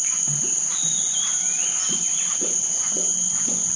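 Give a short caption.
A steady, high-pitched drone of insects calling, as in a tropical riverside chorus.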